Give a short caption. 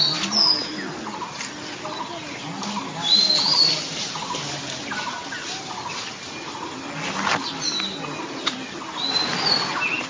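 Birds chirping in short, high calls that come in several clusters.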